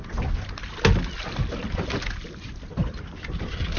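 Water slapping and sloshing against a small boat's hull, with wind rumbling on the microphone. A few sharp slaps stand out, about a second in, near three seconds and at the very end.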